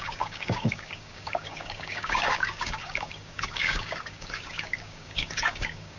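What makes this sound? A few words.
water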